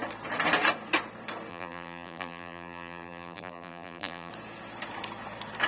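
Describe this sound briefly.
JCB 3DX backhoe loader working: its diesel engine runs steadily while the backhoe bucket digs into soil and roots.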